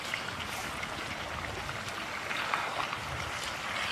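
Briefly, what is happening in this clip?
Wet sloshing and squelching of raw beef liver pieces being mixed in their liquid in a clay pot, louder in several stretches.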